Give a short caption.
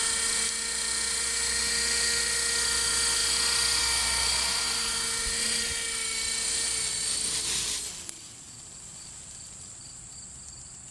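RC model helicopter's motor and rotor whining steadily as it hovers low.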